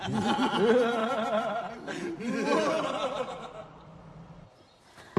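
Two men laughing, a gloating villains' laugh that fades out about three and a half seconds in. A couple of short thumps come near the end.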